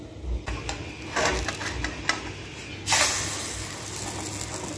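A metal spatula scrapes and clicks under a pancake in a nonstick frying pan. About three seconds in, the pancake is flipped, and its raw batter side meets the hot pan with a sudden sizzle that fades to a steady hiss.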